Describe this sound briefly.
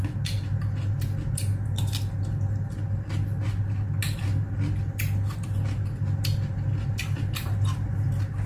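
Crisp crunches and clicks of a person biting and chewing raw cucumber sticks close to the microphone, scattered irregularly over a steady low hum.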